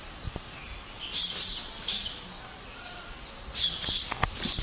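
Muay Thai fighters' sharp hissing exhales with each strike, in two sets of three quick bursts that match a jab, jab, elbow combination. A few glove thuds land in the second set.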